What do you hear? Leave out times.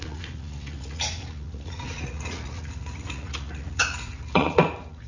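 Table-side eating sounds: corn on the cob being bitten, with a few light clicks and clinks of dishes and a drinking glass, over a steady low hum.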